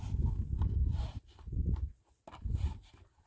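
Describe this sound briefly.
Dishes being washed by hand in a plastic basin.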